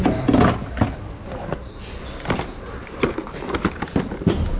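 Scattered clicks and knocks of handling as a cardboard camera box is drawn out from a glass display case shelf, over steady store background noise.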